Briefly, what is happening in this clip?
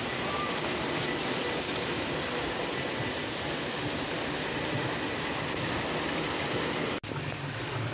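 Heavy rain pouring down and water running over a flooded sidewalk, with a squeegee pushing the water along in repeated strokes.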